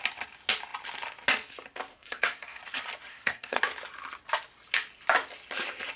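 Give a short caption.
A cardboard product box being opened and its packaging handled by hand: an irregular run of taps, scrapes and rustles.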